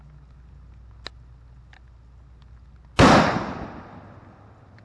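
One very loud blast from the shooting, cutting in sharply about three seconds in and dying away in a long echo over about a second and a half.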